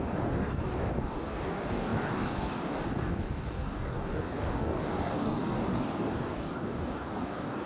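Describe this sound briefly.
Surf breaking on the beach, heavily mixed with wind buffeting the microphone, a steady loud rushing.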